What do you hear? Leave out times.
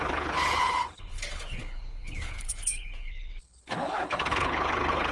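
Tractor engine running steadily.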